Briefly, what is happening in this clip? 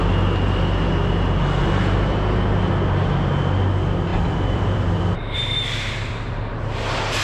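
Kenworth semi truck driving, heard from outside the cab: loud wind and road noise over the diesel engine's drone.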